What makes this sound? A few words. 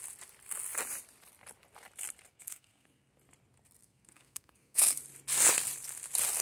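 footsteps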